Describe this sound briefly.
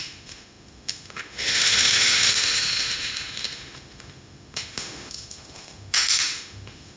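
Hard plastic toys being handled and opened.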